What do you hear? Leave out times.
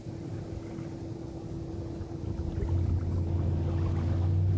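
A motorboat's engine drone on the lake.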